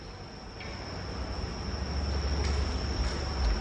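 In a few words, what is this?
room ambience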